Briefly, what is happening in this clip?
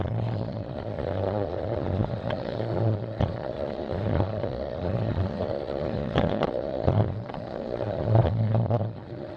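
Battery-powered Plarail toy train running steadily along plastic track: the small electric motor and gearbox hum, with sharp clicks now and then as the wheels cross the track joints, heard up close from a camera riding on the train.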